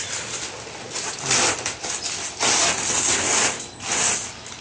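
Black plastic mailer bag crinkling and rustling in several bursts as a cardboard box is pulled out of it.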